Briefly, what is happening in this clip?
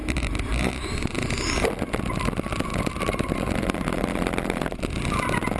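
Pickup truck's engine running hard while its tyres squeal in a wavering tone, as in a burnout.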